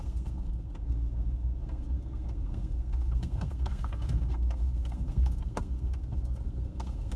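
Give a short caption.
Vehicle running along a rough dirt forest track: a steady low engine rumble with constant irregular rattling and knocking from the bumps.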